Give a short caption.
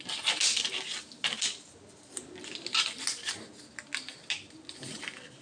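Card stock rustling and creaking as a folded, taped card frame is handled and its tabs pressed into place.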